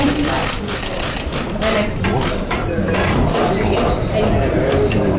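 Murmur of voices from a crowded room, with scattered sharp clicks of camera shutters, the loudest about three and a half seconds in.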